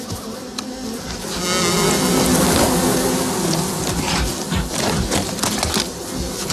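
Insects buzzing, swelling in the middle, with a few sharp cracks and snaps of rotten wood about five and a half seconds in as a brown bear claws a log apart.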